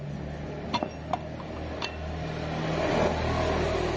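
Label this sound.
CV joint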